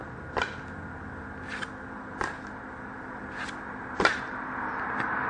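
Trading cards being flipped through by hand, about five short soft snaps as cards slide off the front of the stack, the loudest a little past four seconds in. A faint hiss rises near the end.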